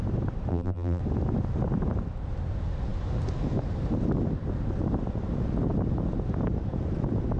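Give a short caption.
Wind buffeting the microphone of a GoPro Hero8 action camera at speed on a road-bike descent: a loud, steady low rumble with constant rapid flutter.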